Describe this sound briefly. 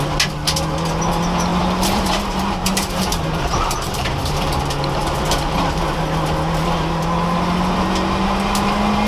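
Citroën AX rally car engine heard from inside the cabin, its pitch climbing steadily as the car accelerates and dropping back several times as it slows for corners or changes gear.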